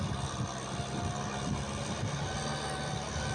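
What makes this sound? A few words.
tractor engine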